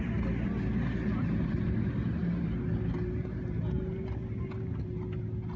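Hoofbeats of a horse cantering on a sand arena, heard as faint short thuds mostly in the second half, over a steady low hum.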